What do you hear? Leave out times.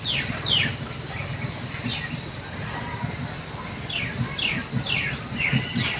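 Small birds chirping over and over in short, quick downward-sliding notes.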